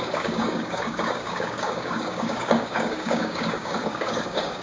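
A litter of puppies eating together from one dish: faint, irregular lapping and chewing over a low steady hiss.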